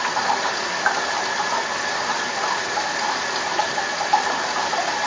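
Double-edged safety razor scraping through lathered three-day stubble, with faint irregular scratches, over the steady hiss of a running hot-water tap.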